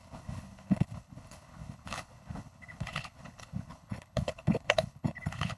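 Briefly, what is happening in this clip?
Lions growling at one another while squabbling over the last of a warthog carcass.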